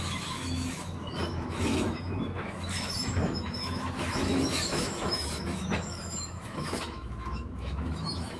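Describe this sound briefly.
Excavator at work: a steady diesel engine drone with metallic squeals and clanks.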